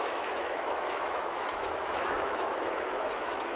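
Airbus A330-200 airliner's jet engines and airflow making a loud, steady rushing noise with a low rumble beneath, as the plane touches down and rolls out on the runway.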